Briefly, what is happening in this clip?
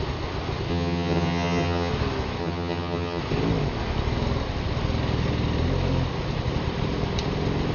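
Motorcycle engine running in the distance, its pitch rising and falling a few times as the rider works through a rocky creek crossing.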